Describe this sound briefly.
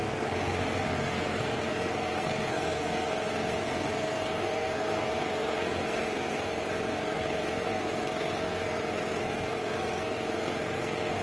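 Steady mechanical hum of a running motor, holding a few steady tones without change.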